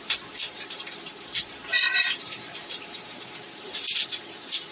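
Chopped onions sizzling in hot oil in a skillet, with scattered small crackles, as more onions are pushed in from a stainless steel bowl. A short ringing sound comes about two seconds in.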